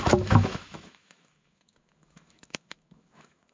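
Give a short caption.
Nylon sleeping bag rustling and crinkling in irregular bursts as it is packed away.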